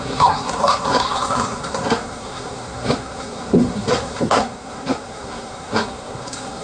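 Canned beer being poured into a glass, with the fizzing pour and several short sharp clicks as the can and glass are handled.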